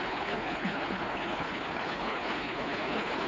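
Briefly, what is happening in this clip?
Floodwater pouring over a weir: a steady, heavy rush of churning water.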